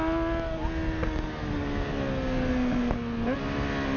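Kawasaki Z1000 inline-four engine heard from the rider's seat at high revs. The pitch climbs slightly, then falls as the throttle is eased and the bike slows, and jumps up sharply near the end on a downshift.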